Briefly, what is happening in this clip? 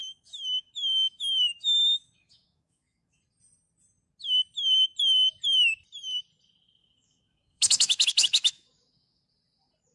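Caged Javan fulvetta (wergan Jawa) singing. Phrases of about five quick, clear, falling whistles alternate with loud, harsh, buzzy rattles, and the rattles are the loudest sounds.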